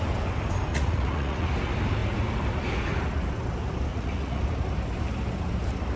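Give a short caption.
Steady city street traffic noise: an even low rumble of passing cars.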